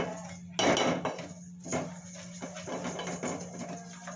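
Spatula scraping and knocking against an aluminium pot while stirring dry-roasted urad dal powder. The strokes come about once a second, loudest at the start and about half a second in, with lighter scraping between.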